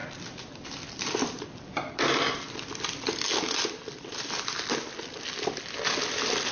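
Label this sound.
plastic wrap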